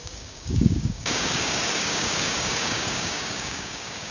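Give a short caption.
Waterfall rushing.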